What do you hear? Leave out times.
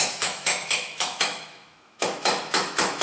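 Hammer tapping a bolt through the steering knuckle and upper ball joint stud.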